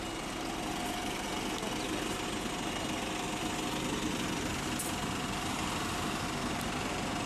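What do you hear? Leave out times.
A Solaris Urbino 12 city bus's DAF 9.2-litre diesel idles at a stop.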